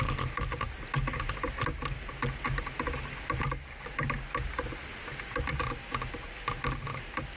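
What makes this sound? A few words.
footsteps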